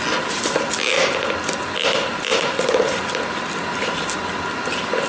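Kitchen twine being pulled tight and knotted around a raw whole chicken: faint rasps of the string and soft handling sounds of fingers on the skin. The loudest comes about a second in, with a few shorter ones soon after.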